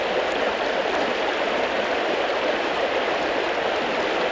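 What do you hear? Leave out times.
Steady rush of a fast-flowing river running high with spring water.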